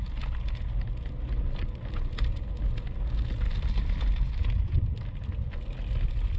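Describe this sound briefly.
Wind rumbling on a bike-mounted action camera's microphone, with the crackle of gravel-bike tyres rolling over a wet, rough, potholed lane.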